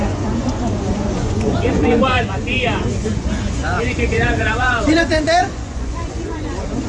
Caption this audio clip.
Market in Montevideo
A short walk in a market place in Montevideo, Uruguay
simple recording device: Samsung Note 10 mic used
not high quality